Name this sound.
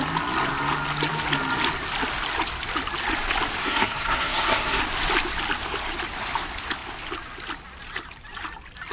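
red deer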